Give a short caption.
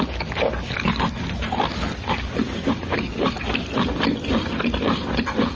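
Close-miked wet chewing and lip-smacking of someone eating corn on the cob.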